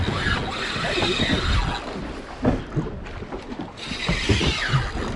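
Fishing reel working against a hooked tuna, its gears and drag ratcheting in uneven spells, with wind rumbling on the microphone.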